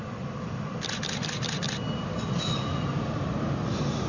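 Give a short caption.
Heritage electric tram, HTM PCC car 1024, rolling up and passing, its low rumble growing steadily louder.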